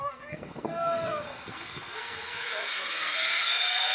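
Zip line trolley running along the steel cable as a rider launches. It makes a whirring hiss that builds steadily louder as it picks up speed.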